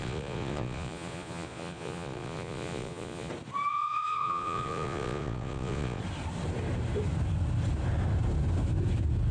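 Steam locomotive whistle: one short blast of about a second, a little under halfway in, over steady hiss and train noise. A low rumble grows louder toward the end.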